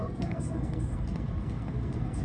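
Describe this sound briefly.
City street traffic noise, a steady hum of vehicles.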